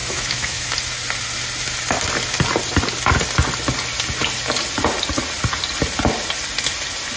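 Diced onion, red bell pepper and celery sizzling in hot olive oil in a stainless steel frying pan as they are tipped in, a steady hiss with scattered crackles and pops.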